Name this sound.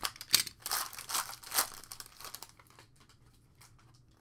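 foil wrapper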